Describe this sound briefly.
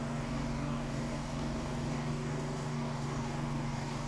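Frontier OS27 bandsaw mill's small petrol engine running steadily under load while the band blade cuts along a spruce log.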